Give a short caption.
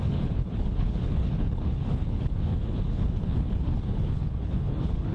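Mazda MX-5 ND's 1.5-litre SkyActiv-G four-cylinder engine driving along, its note rising and falling with the throttle, over a steady low rumble of wind and road noise in the open cockpit.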